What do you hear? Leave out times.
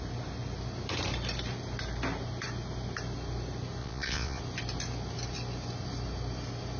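Clinks and knocks of a metal pan and utensils against a ceramic pasta bowl as spaghetti is plated, a few sharp ones standing out, over the steady low hum of the kitchen's extraction hood.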